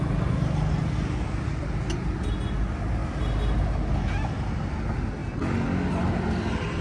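Road traffic: motor scooters and cars passing, a steady low rumble with no single loud event.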